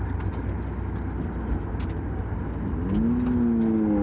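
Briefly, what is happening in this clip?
Sports car engine running under load during an autocross run, heard from inside the open cabin as a steady low drone.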